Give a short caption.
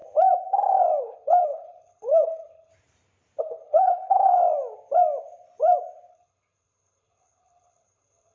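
Spotted dove (tekukur) cooing.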